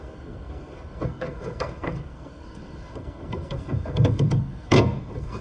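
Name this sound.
hand tools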